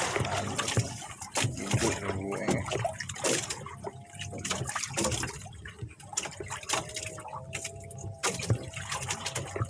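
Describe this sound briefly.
Water trickling and dripping around a small wooden fishing boat as a handline is hauled in hand over hand, with many irregular knocks and taps on the boat.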